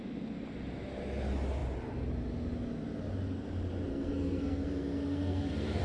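A heavy dump truck's engine drones as the truck approaches and passes close by. The low drone grows louder toward the end.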